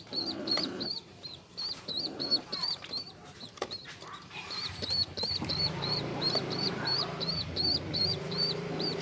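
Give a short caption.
Domestic pigeon squab begging from the adult pigeon in the nest box: rapid, regular high-pitched peeps with wing fluttering.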